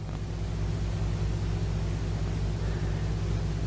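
Steady hiss with a low electrical hum beneath it: the background noise of the sermon recording between the preacher's phrases.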